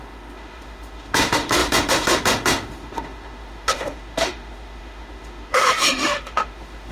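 Cookware knocking on a stainless steel soup pot. A quick run of about ten sharp knocks comes first, like a spoon being rapped on the pot, then two single knocks. Near the end there is one loud ringing metal clank as a metal cup or bowl strikes the pot.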